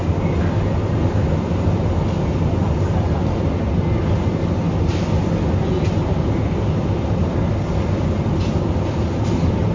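Steady low hum of supermarket ambience: open refrigerated produce cases and air handling running, with a few faint clicks.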